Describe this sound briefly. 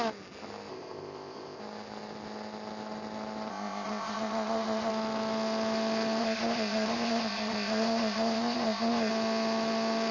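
Motorcycle engine running steadily at road speed, heard from the bike itself.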